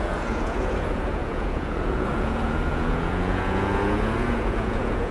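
Motor scooter engine running close by. Its pitch climbs, holds and rises gently for a few seconds, then fades, over steady low street traffic noise.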